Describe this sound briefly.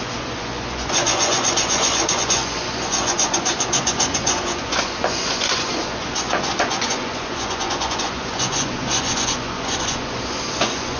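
Pencil scratching on sketchbook paper in quick, short shading strokes.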